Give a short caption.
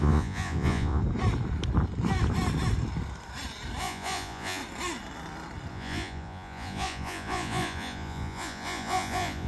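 Nitro engine of a Kyosho Inferno Neo ST 3.0 RC truck being driven on track, revving up and down over and over as the throttle is worked.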